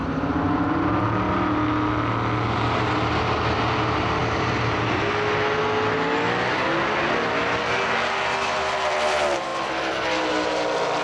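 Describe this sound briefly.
Twin-turbo V8 Ford Cortina drag car launching and accelerating hard down the strip.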